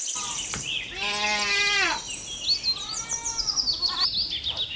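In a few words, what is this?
goat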